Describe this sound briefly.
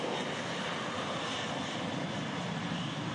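Boeing 737-800's CFM56-7B turbofan engines at takeoff thrust during the takeoff roll.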